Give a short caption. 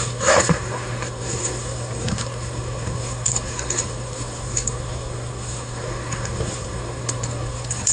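Scattered clicks and taps of small metal and plastic parts being handled as the choke gasket and thermostat coil housing are fitted onto a Carter YFA carburetor, over a steady low hum.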